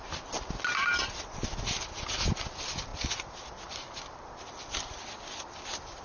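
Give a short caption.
Hand-cleaning the metal water pump base plate on a Johnson 9.5 HP outboard's lower unit: irregular rubbing and scraping with scattered clicks.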